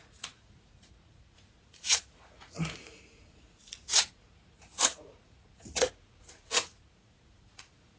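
Roll of medical tape being pulled off and torn into small pieces: about a dozen faint, short crackles and snaps, irregularly spaced.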